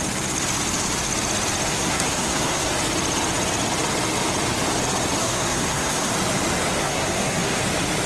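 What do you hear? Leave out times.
1966 Ford Thunderbird's 428 cubic-inch V8 idling steadily, with a faint steady high whine over the engine sound.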